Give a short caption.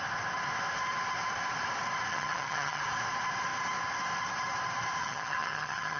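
Steady wind rush and engine drone of a 2009 Kawasaki Ninja 250R's parallel-twin motorcycle engine cruising at an even speed, heard muffled through a waterproof action-camera housing on the rider's helmet.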